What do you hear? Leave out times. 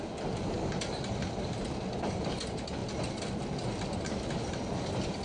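Streetcar 6119 rolling along the track, with a steady rumble and its wheels clicking on the rails.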